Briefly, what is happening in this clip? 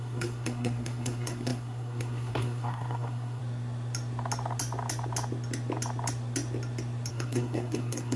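Small metal pen-shaped tool scratching and scraping over the motor flex contact pads on a hard drive's base casting, in many short, quick strokes, to clean the contacts. A steady low hum runs underneath.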